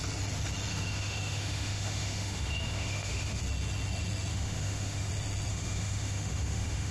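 SMD hot-air rework station blowing steadily through its nozzle while an SMD resistor is heated off a circuit board, the airflow turned down so the tiny part isn't blown away, with a low hum under the rush of air. A faint tick about three seconds in.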